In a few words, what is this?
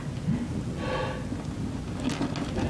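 beads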